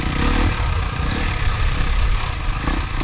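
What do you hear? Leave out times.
Racing engines revving up and down as vehicles pass.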